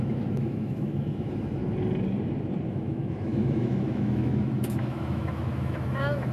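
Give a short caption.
Steady low engine drone and road noise heard from inside a vehicle's cabin while it cruises along a highway.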